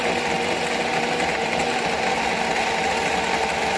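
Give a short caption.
Electric blender switching on abruptly and running steadily at full speed, rather noisy, blending a green smoothie with a few ice cubes in it.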